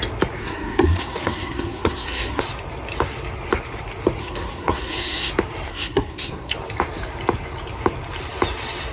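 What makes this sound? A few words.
chewing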